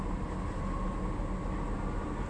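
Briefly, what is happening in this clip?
Interior of an MRT-3 light rail train car in motion: a steady rumble and rattle of the running train.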